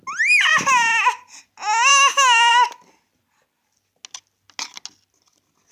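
A young child's high-pitched squeals, sliding up and down in pitch, then a drawn-out wavering wail, together lasting about three seconds. After that only a few faint taps and rustles.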